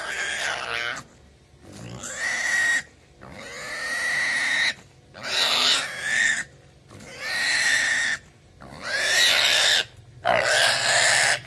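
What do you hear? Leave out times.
A piglet squealing loudly while held down for castration.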